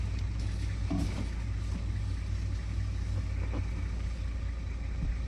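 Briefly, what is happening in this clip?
Steady low rumble of an idling vehicle engine.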